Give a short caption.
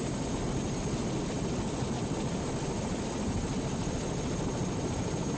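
Turbine helicopter running on the ground with its rotor turning: a loud, steady rush of rotor and engine noise with a high, steady turbine whine, heard close from outside the cabin.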